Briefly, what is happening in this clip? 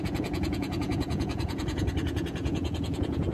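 Fishing boat's engine running steadily with a fast, even chugging beat.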